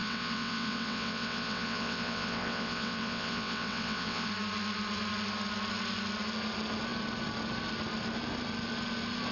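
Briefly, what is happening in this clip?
Multirotor drone's electric motors and propellers whining at a steady pitch in flight, heard close up from a camera mounted on the frame.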